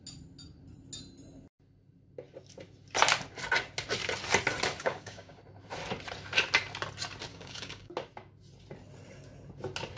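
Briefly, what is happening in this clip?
Plastic packaging bags crinkling and rustling in irregular bursts as they are handled and unwrapped by hand.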